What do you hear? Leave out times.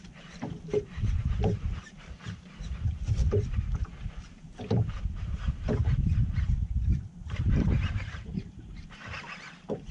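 Wind buffeting the microphone in irregular gusts and water slapping against the hull of a small open fishing boat.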